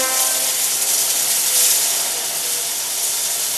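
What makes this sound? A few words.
steam locomotive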